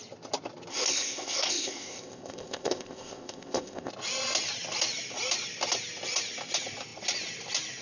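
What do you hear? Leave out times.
Nail gun firing a run of brads through flexible bender board into the edge of a round plywood top.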